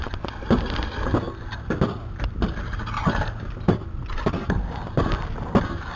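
Steel garden rake scraping and dragging through stony, gravelly dirt in repeated strokes about every half second.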